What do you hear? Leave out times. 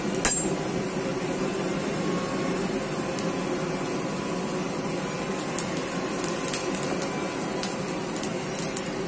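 Hand hammer and striker's hammer beating red-hot iron on an anvil: rapid, irregular metal-on-metal blows with a bright ring.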